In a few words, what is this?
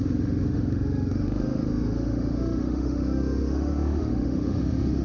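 ATV engine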